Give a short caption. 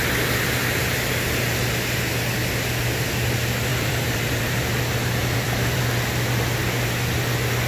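Steady rushing of the fast current in the Caney Fork tailwater below a hydroelectric dam.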